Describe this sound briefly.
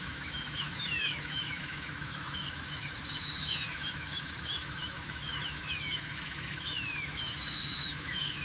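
A busy chorus of small wild birds chirping, with many quick descending notes and a few longer held whistles, over a low steady hum.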